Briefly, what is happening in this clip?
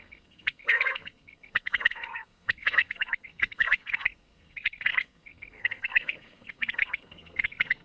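Common quail calling: a rapid, unbroken string of short, high chirping calls, with now and then a louder, lower note among them.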